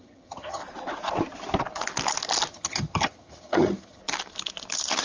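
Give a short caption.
Clear plastic shrink wrap crinkling as it is stripped off a Topps Inception trading card box.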